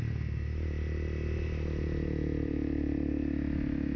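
Honda CRF250L's single-cylinder four-stroke engine running at a steady note while the motorcycle cruises along the road.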